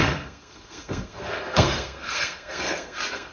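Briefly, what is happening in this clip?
Bodyweight burpees with push-ups on a towel over a stone floor: a handful of dull thuds as the hands and feet land.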